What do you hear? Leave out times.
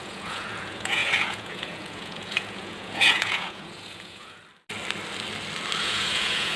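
Egg fried rice sizzling in a hot pan while a spoon stirs and scrapes through it.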